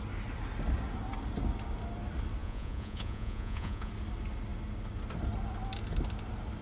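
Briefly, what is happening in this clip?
A parked vehicle idling, heard as a steady low rumble with a steady hum and a few faint clicks.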